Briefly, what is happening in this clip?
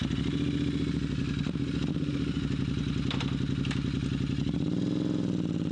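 Royal Enfield Interceptor 650's parallel-twin engine breathing through a Zard exhaust.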